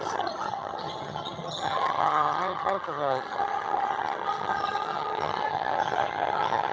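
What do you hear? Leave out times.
Basketball bouncing on a hardwood gym floor during play, with voices from spectators and players, echoing in the large gym.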